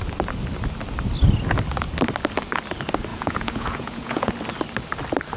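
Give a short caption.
Steady rain, with many separate sharp drops tapping close by over a soft hiss.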